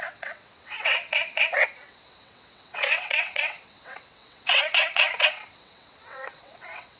綠屋民宿, 桃米里 Taiwan - Frogs chirping and Cicadas cry
Frogs chirping, Cicadas cry, Ecological pool
Zoom H2n MS+XY